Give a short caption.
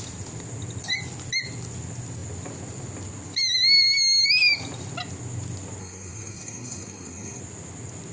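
Black kite calling.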